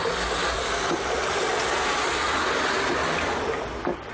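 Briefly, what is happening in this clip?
A person gulping juice straight from a bottle without pausing. A steady rush of liquid and air in the bottle runs throughout.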